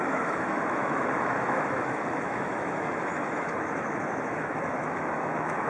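Steady, even motor-traffic noise, with no single engine standing out and no sudden sounds.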